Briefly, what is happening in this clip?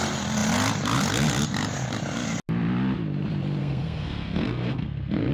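Off-road race quads' engines revving hard, their pitch rising and falling as they accelerate through dirt corners.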